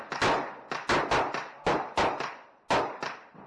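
Pistol fired in a rapid string, about ten loud shots at uneven intervals over four seconds, each with a short echoing tail, as the shooter clears a table of bowling pins.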